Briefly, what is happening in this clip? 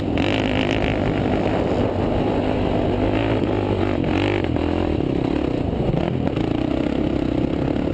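Sport quad ATV engine idling steadily.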